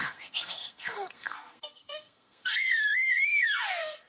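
Baby girl's excited, breathy laughter, then a loud high-pitched squeal lasting about a second, wavering and dropping in pitch as it ends.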